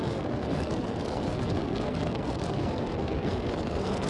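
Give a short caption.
Strong wind buffeting the microphone, a steady low rushing noise.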